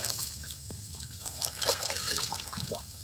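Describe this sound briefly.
Shallow ditch water sloshing, trickling and dripping as a bamboo-framed push net is swept through it and lifted, water running out of the mesh.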